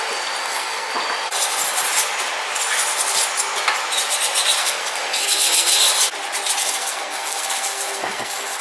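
Small brush scrubbing a Homelite chainsaw's finned cylinder and crankcase, soaked in gasoline, in irregular short strokes. Faint, loudest about five and a half seconds in, then quieter.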